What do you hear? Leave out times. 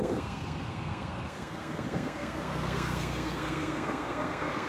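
Motor-vehicle traffic noise.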